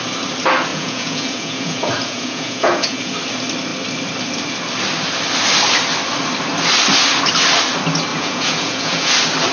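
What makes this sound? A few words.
water tap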